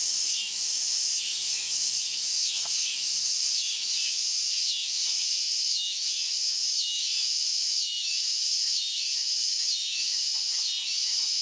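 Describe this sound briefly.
Insects, such as crickets, trilling in a steady high-pitched chorus.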